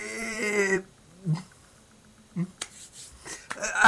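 A man's wordless vocal cry, held for about a second with a wavering pitch, followed by a few scattered short clicks and small vocal sounds.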